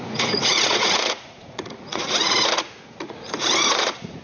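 Drill motor turning a socket in three short spurts, each under a second, snugging down the bolts that hold the magnets on a Ford Model T flywheel.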